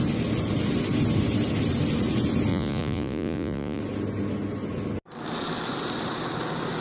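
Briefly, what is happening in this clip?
Spiked-roller shredders grinding and crushing material, with a clear glass-like pane cracking and crunching as the rollers draw it in, over a steady grinding noise.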